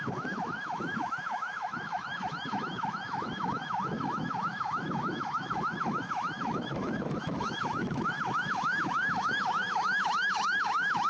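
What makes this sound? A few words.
fire truck siren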